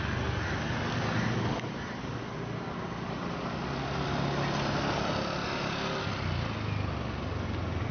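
Street traffic noise, with a small engine running close by whose low drone shifts in pitch about two-thirds of the way through.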